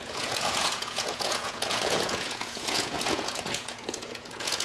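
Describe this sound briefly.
Parchment (baking) paper crinkling and rustling as it is wrapped and rolled around a meatloaf by hand.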